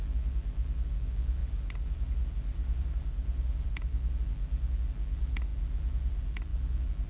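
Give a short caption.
Computer mouse clicking now and then, about nine sharp clicks at irregular spacing, over a steady low hum.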